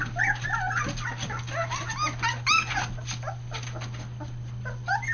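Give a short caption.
A litter of three-week-old Australian Shepherd puppies whimpering and crying, many short squeaky cries overlapping.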